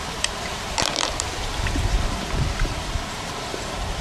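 Hands handling an opened freshwater mussel and its shell: a faint click, then a quick cluster of about four sharp clicks and cracks about a second in.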